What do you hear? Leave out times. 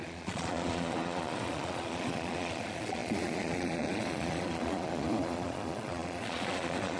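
Small waves breaking and washing up a sand-and-pebble beach.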